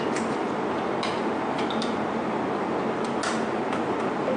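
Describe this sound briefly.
Scattered sharp plastic clicks and taps from a handheld restaurant pager being handled and its buttons pressed.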